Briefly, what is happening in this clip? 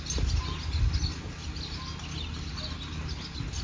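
Small hand hoes chopping and scraping into dry, stony garden soil, hilling earth around potato plants: irregular short knocks and scrapes. Small birds chirp in the background.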